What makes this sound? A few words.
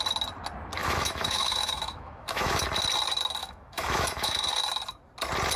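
pull starter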